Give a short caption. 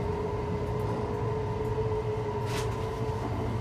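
Mitsubishi IGBT VVVF inverter and traction motors of a JR Hokkaido 733-3000 series electric train, heard from inside the car over the rumble of the wheels.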